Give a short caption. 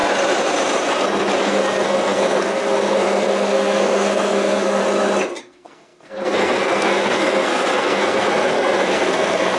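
Horizontal metal-cutting bandsaw running and cutting through square steel tubing: a steady motor hum under the sound of the blade cutting. It comes in three long stretches separated by two brief breaks.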